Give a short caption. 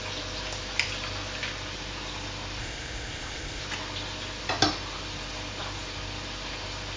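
A metal fork and a broken eggshell tapping and clicking against a small bowl while the eye is picked out of a cracked egg.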